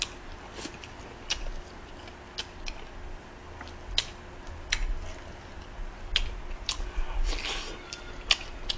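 Close-miked eating of spicy pork cutlet and rice: chewing and mouth sounds, with irregular sharp clicks of chopsticks against the bowl and plate.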